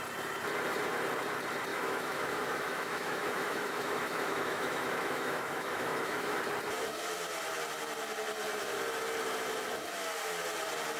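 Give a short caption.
1980 Suzuki RM125's single-cylinder two-stroke engine running on the stand, with a loud silencer and a somewhat noisy top end.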